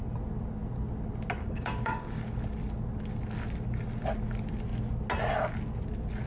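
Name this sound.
kitchen utensils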